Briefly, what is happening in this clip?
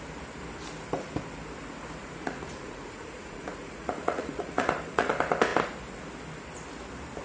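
A cardboard earphone box is handled by hand: a few light taps and knocks.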